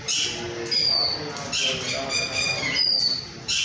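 Birds calling: harsh squawks repeated about every second and a half, with short, high falling whistles between them.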